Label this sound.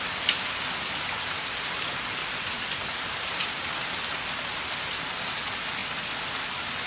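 rain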